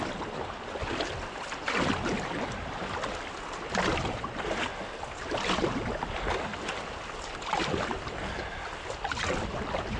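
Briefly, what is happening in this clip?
Canoe paddle strokes on flat water.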